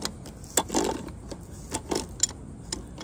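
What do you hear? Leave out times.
Auto-cut tubing cutter being ratcheted around a copper water pipe with channel-lock pliers, cutting it.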